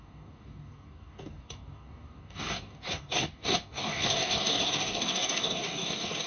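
Cordless drill running a step bit (unibit) through the metal of a hitch receiver, enlarging the pin hole toward 5/8 inch. About two and a half seconds in it starts with a few short trigger pulses, then cuts steadily for nearly three seconds and stops abruptly near the end.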